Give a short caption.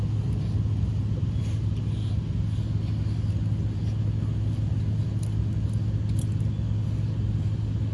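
A steady low mechanical hum, like a motor running without a break, with a few faint ticks over it.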